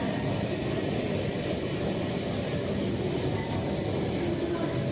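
E5 series Shinkansen train pulling into the platform, a steady low running noise from the passing cars echoing in the concrete underground station.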